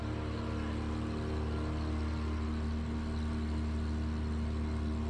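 An engine running at a steady speed: a low, even hum with a steady whine above it.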